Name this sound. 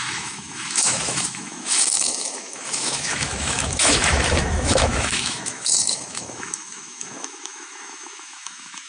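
footsteps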